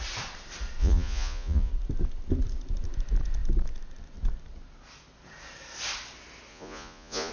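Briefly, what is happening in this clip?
Camera handling noise: a run of knocks and thuds as the camera is set down on a counter.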